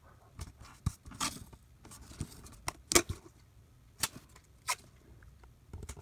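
Washi tape being unrolled and pressed along a paper planner page, soft crackly rustles of tape and paper broken by a handful of sharp clicks and taps as it is handled.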